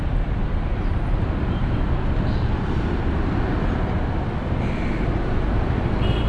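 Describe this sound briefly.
Jet engines of a Singapore Airlines Boeing 787-10 running as the airliner rolls along the runway: a loud, steady low rumble.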